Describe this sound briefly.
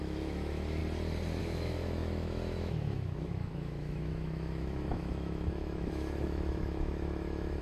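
Motorcycle engine running steadily while riding.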